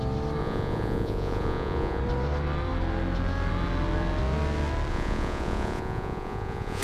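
Kawasaki ZX-6R's inline-four engine pulling hard in one gear at highway speed, its note rising steadily in pitch, with a heavy rush of wind. A sudden louder rush of noise comes near the end as the bike draws alongside a semi truck.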